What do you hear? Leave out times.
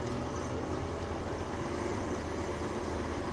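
Narrow-gauge diesel railcar's engine running steadily as the railcar creeps slowly along the station track, a low, even hum with a steady whine above it.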